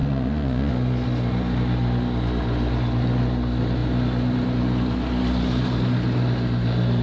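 Outboard motor of a small inflatable skiff idling steadily, a low even hum that dips briefly about five seconds in.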